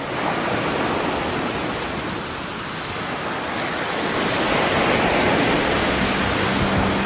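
Waves washing on the shore, a steady even rush of water noise. A low steady hum comes in about six seconds in.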